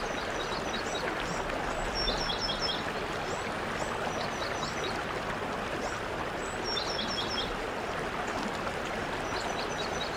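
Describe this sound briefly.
Birdsong over a steady rushing background like running water.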